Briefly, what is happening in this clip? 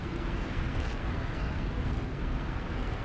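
Steady street ambience of a snowbound city at night: a low, constant traffic rumble under an even hiss.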